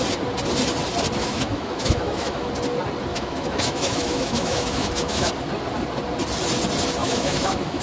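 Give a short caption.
Electric welding arc crackling and hissing in short irregular runs, stopping and starting, while a steel-tube frame is tack-welded, over a faint steady hum.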